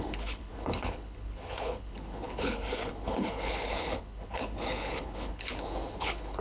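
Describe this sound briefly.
Utility knife blade cutting and scraping along the edge of a wooden panel, trimming transfer paper: irregular scratchy strokes with short sharp clicks.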